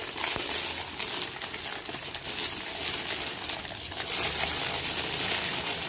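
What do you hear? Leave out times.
Thin clear plastic wrapping crinkling and rustling as it is pulled off two plastic water bottles by hand.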